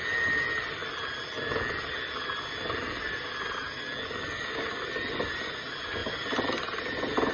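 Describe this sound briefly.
Electric hand mixer running steadily, its beaters churning thick brownie batter.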